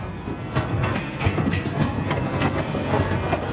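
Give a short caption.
Car body assembly line din: a steady machinery drone with frequent irregular metallic clicks and clanks from tooling and fixtures.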